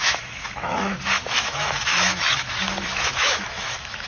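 A man choking: a run of short, harsh rasping gasps, several a second, with brief gagging sounds among them.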